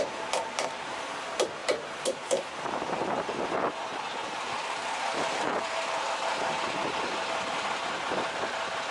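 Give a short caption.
Diesel semi trucks idling in a steady din.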